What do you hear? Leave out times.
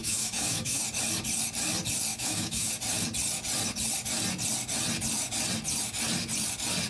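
Edge Pro Apex sharpener's 220-grit stone rasping back and forth along a chef's knife edge in quick, even strokes, sharpening the edge at 21 degrees after the blade was thinned.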